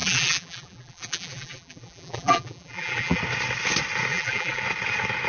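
Knife cutting green peppers on a wooden log used as a cutting board: a few quiet taps and scrapes with pauses between them. A faint steady hum comes in about halfway.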